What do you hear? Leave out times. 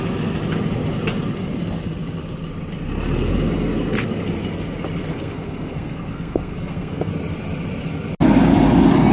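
Diesel engine of a JCB backhoe loader running while it digs, steady and low-pitched.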